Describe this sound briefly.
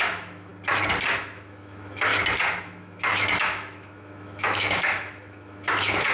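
Brush tufting machine stamping tufts of bristles into a drilled wooden brush block.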